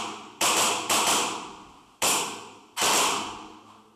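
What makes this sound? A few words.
airsoft pistol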